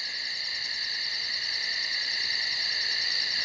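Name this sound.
insects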